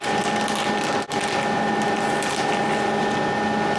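Thin plastic bag crinkling and rustling irregularly as it is pulled open and lifted off, over a steady electrical hum.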